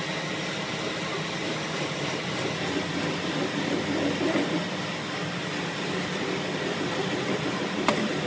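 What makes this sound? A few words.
machine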